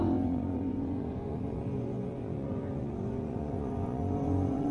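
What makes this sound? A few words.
motorcycle engine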